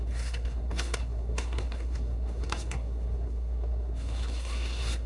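A reprofiled Spyderco Dragonfly-copy folding knife slicing through a sheet of paper in a sharpness test: a few crisp paper crackles and ticks, then a longer rustling hiss of paper about three-quarters of the way through, over a steady low hum.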